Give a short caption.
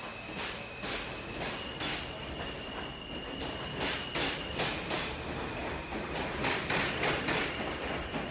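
New York City Subway train of R160-type cars running along an elevated station.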